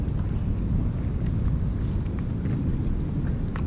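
Wind buffeting the camera microphone: a steady low rumble, with a few faint ticks.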